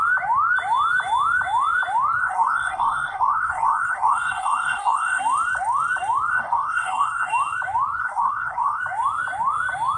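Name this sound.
siren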